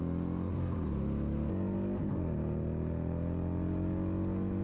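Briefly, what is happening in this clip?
Harley-Davidson Milwaukee-Eight V-twin bagger engines at full throttle on a drag-strip run. The revs climb and fall back again and again as the rider shifts up through the gears, and the sound jumps abruptly several times.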